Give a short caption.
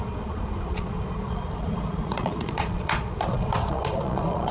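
Tarot cards being handled, flipped and laid down on a table.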